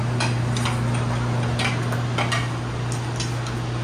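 Light, irregular clicking footsteps on a tile floor, about seven short taps, over a steady low electrical hum.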